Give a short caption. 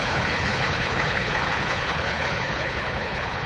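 Freight cars of a long mixed freight train rolling past, a steady loud noise of steel wheels running on the rails.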